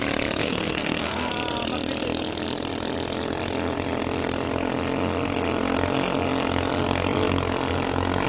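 Engines of racing motorized outrigger boats running at full throttle, a steady engine note throughout.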